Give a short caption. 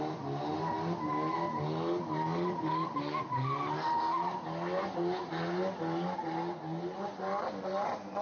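A car doing donuts: the engine is held at high revs that waver up and down in quick repeated steps, with the tyres squealing as they spin and skid.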